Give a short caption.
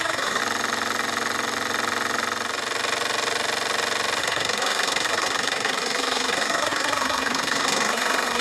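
Jensen 25G model steam engine running steadily under steam, with a fast, even run of exhaust beats and the whir of the belt-driven dynamo it powers to light a small bulb. The pitch shifts slightly a couple of times.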